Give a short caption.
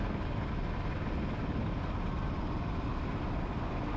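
Steady wind and road noise from a motorbike riding through city traffic. A few short high-pitched beeps come through.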